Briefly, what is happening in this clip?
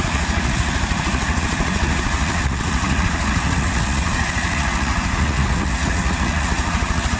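Bell 206L-1 LongRanger helicopter running on the ground with its two-blade main rotor turning: a steady turbine whine over a fast rotor beat.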